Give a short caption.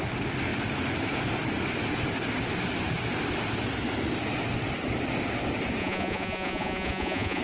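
Muddy water gushing up out of the ground from a burst underground pipe, a loud, steady churning rush of flood water.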